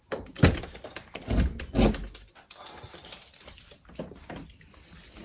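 Irregular clicking and tapping of a small dog's claws on a laminate floor, mixed with a few heavier knocks. The loudest knocks come about a second and two seconds in.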